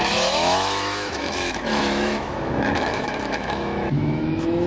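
A car engine revving hard: its pitch climbs for about a second and then drops, followed by a few shorter revs. Near the end an engine accelerates with a steadily rising pitch.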